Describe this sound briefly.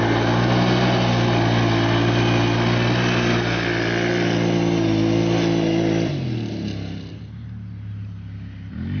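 Supercharged Arctic Cat Wildcat 1000's V-twin engine revving hard, its pitch rising and falling repeatedly as the side-by-side spins its tyres on gravel.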